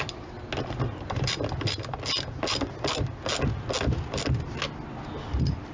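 Hand socket ratchet clicking as it is swung back and forth to tighten the chainsaw's bar nuts, about three clicks a second; the clicking stops about four and a half seconds in.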